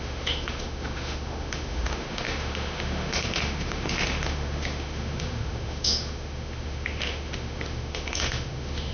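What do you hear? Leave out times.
Close-miked eating sounds: irregular clicks and crackles of grilled chicken and side dishes being torn apart by hand and chewed, over a steady low hum.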